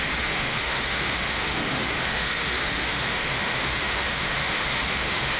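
Boeing 787 flight deck during the takeoff roll: a steady rushing noise from the Rolls-Royce Trent 1000 engines at takeoff thrust and the air rushing past as the jet accelerates toward rotation.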